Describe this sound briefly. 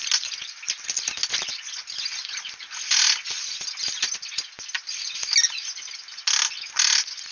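Wooden spoon scraping soft cream cheese out of a plastic tub and knocking against the tub and a ceramic bowl.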